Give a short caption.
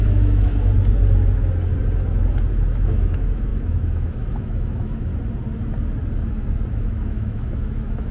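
Street traffic.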